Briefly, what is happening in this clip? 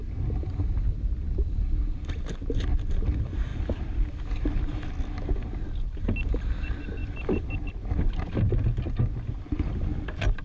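Low steady rumble of water and wind around an anchored jet ski, with scattered knocks and clicks from a landing net and fishing gear being handled against the hull.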